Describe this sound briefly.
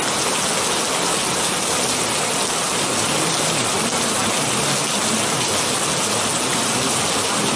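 Steady, even hiss like heavy rain, the sound bed of a subliminal audio track.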